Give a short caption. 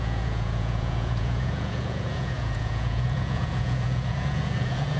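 Off-road vehicle's engine running, its pitch rising and falling as engine speed changes.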